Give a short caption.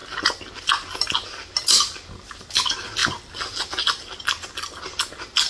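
Close-up wet crunching and chewing of a raw cucumber spear, in irregular sharp crunches.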